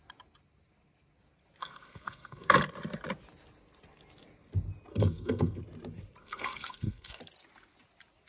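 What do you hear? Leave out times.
Toy cars handled in water: water sloshing and splashing in bursts.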